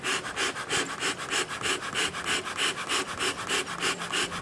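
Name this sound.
bee smoker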